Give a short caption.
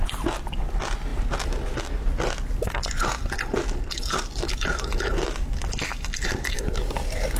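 Close-miked crunching and chewing of ice mixed with matcha milk powder and passion fruit, a steady run of sharp cracks, with a metal spoon digging and scraping through the ice in a plastic tub.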